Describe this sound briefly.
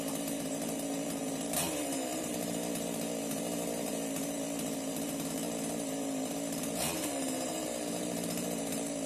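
Small two-stroke chainsaw engine running steadily and loud.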